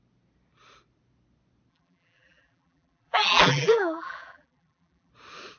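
A woman sneezes once, loudly and uncovered, about three seconds in, the burst trailing off in a falling voiced tail. A short breath comes before it and another breath after it.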